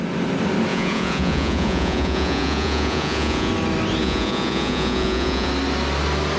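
Honda ST1300 Pan European's V4 engine, stock, running steadily in gear and driving the rear wheel on a motorcycle dynamometer. A high whine dips briefly and climbs back about four seconds in.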